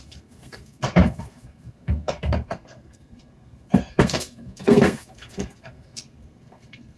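Kitchen knocks and clunks as things are put back on the counter and in the cabinets, about five separate bumps with quiet between them. The loudest comes about four and a half seconds in.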